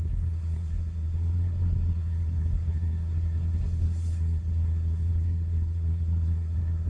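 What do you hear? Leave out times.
Steady low drone of a car's engine and tyres heard from inside the cabin while driving on a snow-covered road.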